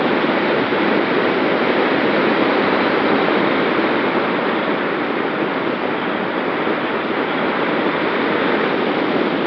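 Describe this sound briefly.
Steady rush of airflow over a wing-mounted camera on an ASW 19 glider in flight.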